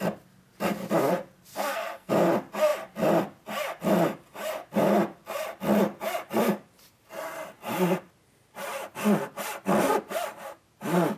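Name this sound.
handsaw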